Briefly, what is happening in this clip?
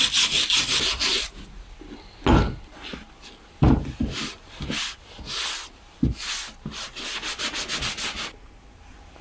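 A brush scrubbing dirt and mud off a leather Crispi hunting boot.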